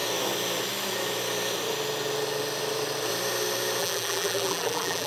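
Countertop blender running steadily, puréeing a thick chickpea mix into chocolate hummus; its motor whine shifts slightly in pitch as the load changes.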